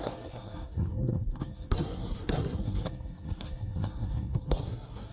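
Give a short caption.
Fireworks display: many sharp bangs close together, over a continuous low rumble.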